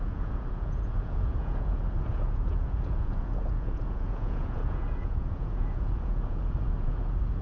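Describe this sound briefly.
Continuous city traffic noise: an even rumble of passing cars, strongest in the low end, with no single event standing out.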